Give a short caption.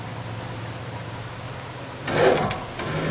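Battery-powered electric drive motor turning a propeller shaft with a steady low hum, running on a nearly flat 12-volt battery.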